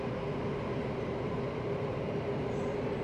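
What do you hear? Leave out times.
Singapore MRT train running at steady speed, heard from inside the carriage: an even rumble of wheels on rails under a constant humming tone. Faint brief high squeaks come and go.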